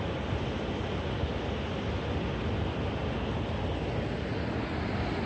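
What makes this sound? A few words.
traffic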